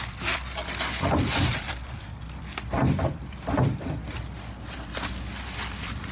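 Three dull thumps, about a second and a half, three and nearly four seconds in, over faint rustling.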